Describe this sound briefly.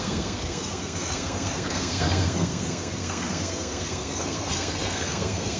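Corrugated-paper cupcake-mould forming machine running.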